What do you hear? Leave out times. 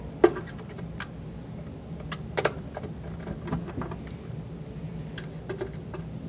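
Light, irregular clicks and ticks of a hex screwdriver turning and seating 2.5 mm Allen screws in the cover of an automatic cable tie dispenser, over a low steady hum.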